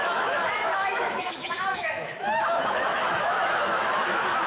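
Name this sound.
audience laughter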